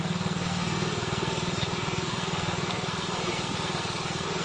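A small engine running steadily at idle: a low, even throb of fast regular pulses.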